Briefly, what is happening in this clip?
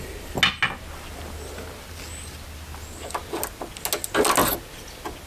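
A long-handled hammer striking nailed-and-screwed wooden legs to knock them off a frame.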